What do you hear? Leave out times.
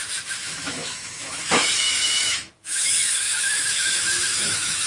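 LEGO Mindstorms EV3 motors whirring through the LEGO gear trains of a six-axis LEGO robotic arm, with the motor whine rising and falling in pitch as the joints speed up and slow down. The whirring stops briefly a few times as the arm pauses between moves.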